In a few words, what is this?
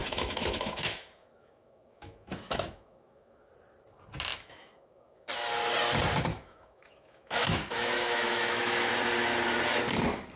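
cordless drill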